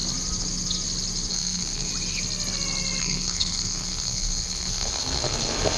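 Crickets and other insects trilling in a steady, high chorus, with a few faint short chirps and a steady low hum beneath.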